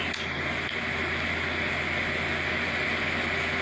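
Steady low hiss of room noise, with two short sharp clicks in the first second.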